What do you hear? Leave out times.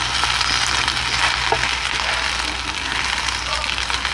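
Jasmine rice sizzling in a nonstick frying pan as it is stir-fried with a silicone spatula, with a few light clicks of the spatula against the pan.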